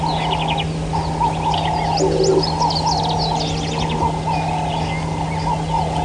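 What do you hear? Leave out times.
A chorus of wild birds chirping and calling.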